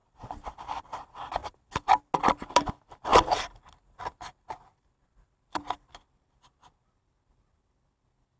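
Scattered clicks, scrapes and knocks of a serpentine belt being worked by hand around the engine's pulleys, the loudest about three seconds in. They stop about five and a half seconds in.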